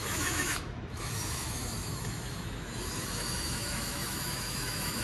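Cordless drill spinning a foam polishing pad against a car's bonnet, buffing compound into the paint: a steady motor whine with the pad rubbing on the paint. A brief louder rush comes in the first second.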